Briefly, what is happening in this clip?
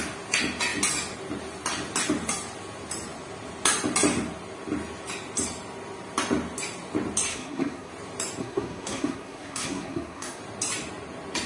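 Metal spoon clinking and scraping against a frying pan as chicken is stirred, in repeated irregular knocks, with a faint steady hum underneath.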